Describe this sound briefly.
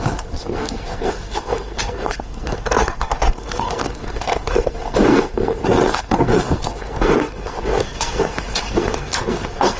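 Crunching of ice blocks coated in dry powder, bitten and chewed close to the microphone, bite after bite in irregular bursts.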